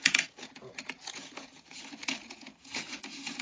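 Hands handling a small plastic toy playset and figure: irregular clicks, taps and rustling scrapes of plastic, in several short bursts.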